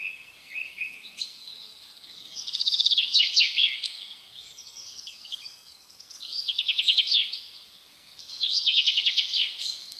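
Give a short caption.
A songbird singing.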